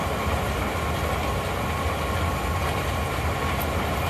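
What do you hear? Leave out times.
Long escalator running: a steady low rumble of the moving steps and drive with a thin steady whine on top.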